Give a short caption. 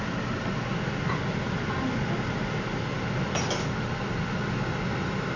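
Steady fan-like noise in a kitchen.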